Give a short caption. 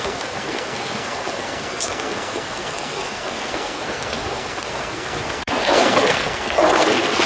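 Steady rush of running water.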